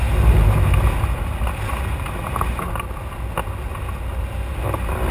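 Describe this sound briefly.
Airflow rushing over the microphone of a camera mounted on a hang glider in flight.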